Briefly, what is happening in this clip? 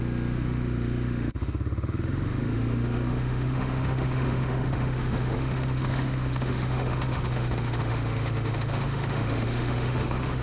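1999 Honda FourTrax 300 4x4 ATV's single-cylinder four-stroke engine running steadily as the quad pushes snow with its front plow blade.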